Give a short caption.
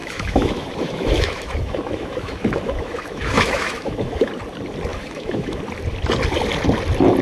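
Water rushing and splashing along the hull of a large paddled canoe, surging with the paddle strokes, with wind buffeting the microphone.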